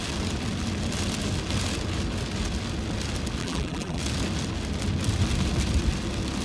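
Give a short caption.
Heavy rain pelting the roof and windshield of a moving car, heard from inside the cabin as a dense, steady hiss of drops. Underneath runs a steady low rumble of the car and wet road.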